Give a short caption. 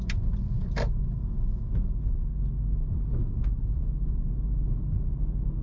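Steady low rumble of road and engine noise inside a moving car, with a few brief faint clicks.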